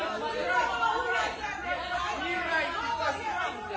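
Crowd of protesting vendors talking and arguing over one another, several voices at once with no single clear speaker.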